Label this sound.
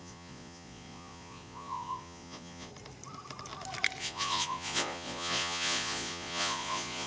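bird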